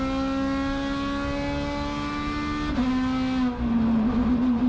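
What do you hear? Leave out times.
Engine of a Chevrolet Cruze touring race car running hard at high revs, heard from inside the cockpit.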